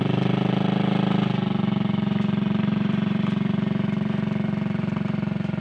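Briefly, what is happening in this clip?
An engine running steadily with a low hum.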